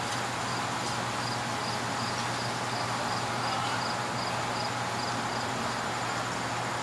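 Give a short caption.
Outdoor ambience: steady background hiss and a low hum.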